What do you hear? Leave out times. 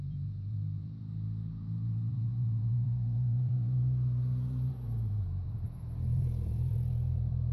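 An engine running with a loud low hum.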